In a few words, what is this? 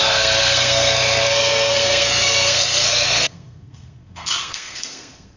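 power tool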